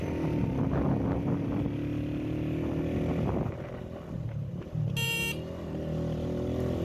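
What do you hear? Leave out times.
A vehicle's engine running under way, its pitch climbing slowly and dropping back several times, as when accelerating through the gears.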